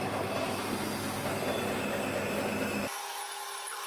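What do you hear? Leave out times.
Bandsaw running and ripping strips of wood: a steady motor hum and high blade whine under the rasp of the cut.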